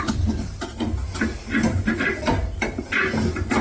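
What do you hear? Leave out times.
A pipe slice being worked around an old copper pipe to cut it.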